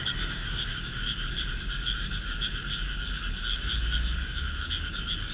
八德區霄裡路, Taoyuan City - Night farmland
Rice Fields, Traffic sound, Frog sound